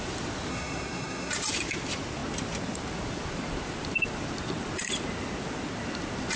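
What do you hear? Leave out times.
Small plastic clicks from a Panasonic Lumix ZS20 compact camera's buttons and mode dial being worked.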